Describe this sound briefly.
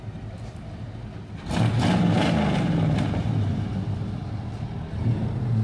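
Chevrolet V8 muscle-car engine idling with a steady, deep burble.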